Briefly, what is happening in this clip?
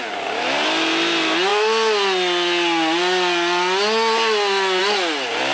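Petrol chainsaw cutting into a redwood log, its engine pitch rising and falling again and again as the carver works the cut.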